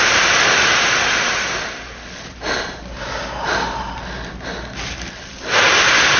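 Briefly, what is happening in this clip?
A man exhaling hard into the mouth of a large clear plastic bag to inflate it.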